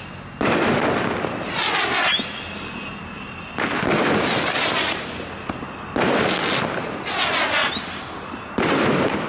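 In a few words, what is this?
firework cake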